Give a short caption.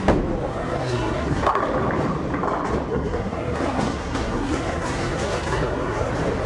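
Bowling alley din.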